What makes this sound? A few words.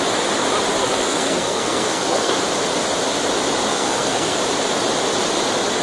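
waterfall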